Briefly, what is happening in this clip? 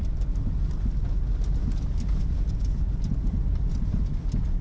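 Car driving slowly over a rutted dirt track, heard from inside the cabin: a steady low engine and tyre rumble with scattered knocks and rattles from the bumps.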